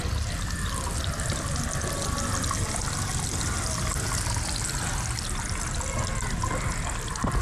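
Water spraying from a leaking PVC pipe connector at the outlet of a plastic water tank: a steady hiss of jets with droplets spattering, a low rumble underneath. A couple of knocks near the end.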